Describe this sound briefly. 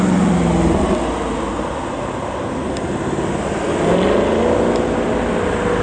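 Cars accelerating hard away one after another, engines revving up through the gears, the pitch climbing and dropping back at each shift.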